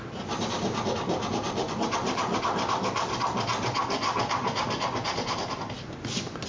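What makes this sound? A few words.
coin scratching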